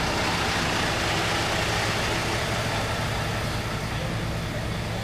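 Sentosa Beach Tram, an open-sided articulated bus, driving along at an even pace: a steady low engine hum with road and wind noise, heard from its open rear carriage.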